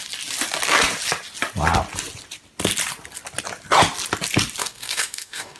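Packing tape and clear plastic wrap crinkling and tearing in irregular bursts as taped-down decks of playing cards are pulled off a thin wooden board.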